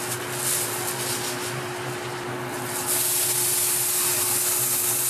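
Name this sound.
griddle frying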